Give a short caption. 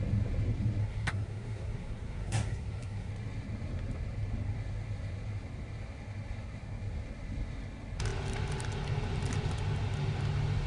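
Low rumble of a passenger train running, heard from inside the compartment.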